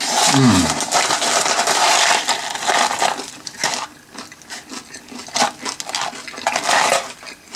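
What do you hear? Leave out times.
Paper fries carton rustling and crinkling as curly fries are picked out of it by hand.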